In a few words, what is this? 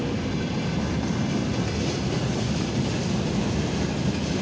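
freight train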